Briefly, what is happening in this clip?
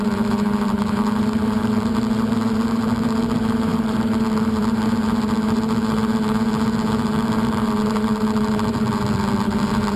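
Motor and propeller of an FPV RC aircraft running steadily, picked up by the GoPro on board: a steady hum whose pitch drifts slightly as the throttle changes, over a constant hiss.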